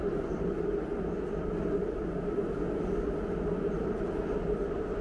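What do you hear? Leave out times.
Metro train running through a tunnel, heard from inside the passenger car: a loud, steady rumble of the wheels on the rails with a drone underneath.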